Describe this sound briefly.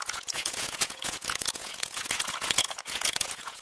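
Irregular crackling, scraping and clicking of a socket wrench and long extension being worked on bolts deep in an engine bay.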